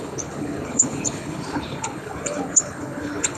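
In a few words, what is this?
cardinal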